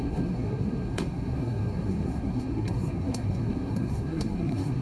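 Tarot cards being cut and laid down on a glass tabletop: a scatter of light taps and clicks, one sharper click about a second in, over a steady low hum.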